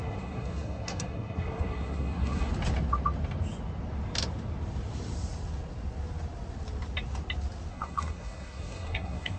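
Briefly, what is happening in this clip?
Truck on the move: steady low engine and road rumble.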